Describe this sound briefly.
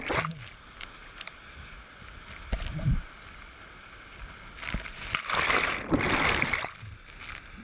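Water at a waterfall pool, heard close up: sloshing and gurgling around a camera dipped under the surface, a steady rush of falling water, and a few loud spells of churning white water.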